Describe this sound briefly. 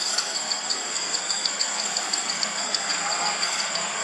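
Forest insects calling.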